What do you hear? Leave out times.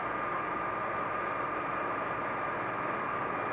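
Copy lathe turning a taper shank drill blank: steady machine running noise with a constant high whine.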